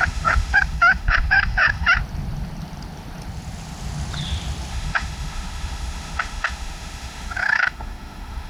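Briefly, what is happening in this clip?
Turkey yelping.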